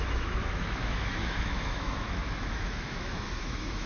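Steady road traffic noise on a city street, with a deep rumble underneath.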